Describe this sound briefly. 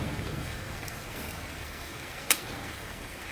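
Damascus push dagger stabbing and slashing into a hanging watermelon.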